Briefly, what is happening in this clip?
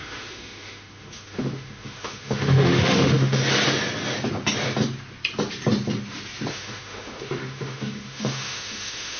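Metallic foil tinsel garland rustling and crinkling as it is handled, in short irregular bursts.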